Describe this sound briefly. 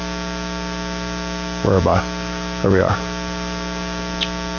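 Steady electrical mains hum in the microphone and sound system.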